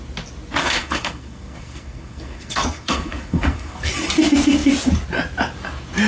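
Dog pushing through a pet-door flap: a few single knocks, then a quick run of clicks and rattles as the flap swings and the dog steps through.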